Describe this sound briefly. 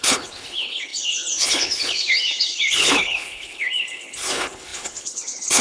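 Birds chirping, with many short scrapes and clicks of a stick and small tool working sand.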